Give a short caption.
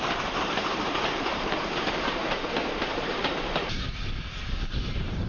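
Steam locomotive working a goods train past at low speed, its exhaust beating steadily while the wagons clatter over the rail joints.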